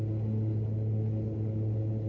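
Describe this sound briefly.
Light propeller aircraft's engines at takeoff power, heard from inside the cabin.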